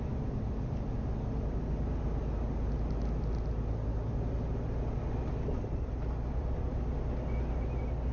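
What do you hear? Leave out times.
Steady drone of a Mercedes-Benz Actros SLT heavy-haul truck cruising under load, heard from inside the cab: diesel engine and road noise.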